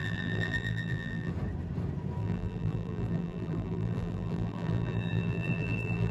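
A-type tram running along the track, heard on board: a steady low rumble of wheels and running gear. A high wheel squeal fades out about one and a half seconds in, and a briefer, higher squeal comes in near the end.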